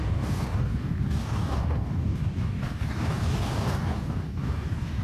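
Wind buffeting the microphone: a steady, fluctuating low rumble with a lighter hiss over it.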